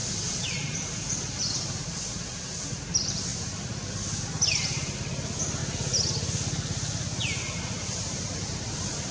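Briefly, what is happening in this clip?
Steady low drone of a running engine.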